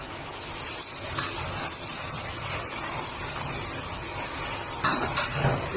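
Wooden spoon stirring and scraping penne in a metal pan while a creamy sauce goes in over the pasta, with a steady hiss underneath. About five seconds in, a louder wet, rushing sound with a low hum starts.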